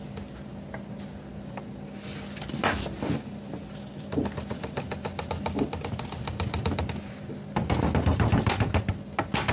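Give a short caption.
Scattered small clicks and taps of a plastic nail-glitter jar and a metal nail tool being handled.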